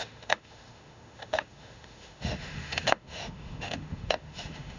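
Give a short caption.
Hand awl being twisted into a stained wooden box lid to bore a pilot hole.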